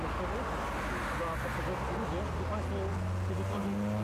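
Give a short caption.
Road traffic noise.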